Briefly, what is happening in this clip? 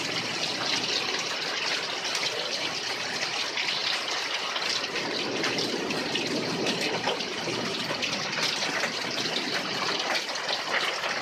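Heavy rain pouring down steadily, with runoff gushing off a roof overhang.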